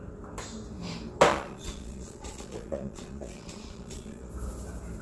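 Handling of a shaker container and tableware over a plate: scattered light clicks and taps, with one sharp knock about a second in.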